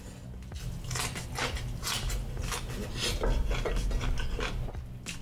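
Close-miked chewing of raw cucumber: a series of crisp, wet crunches, about two a second.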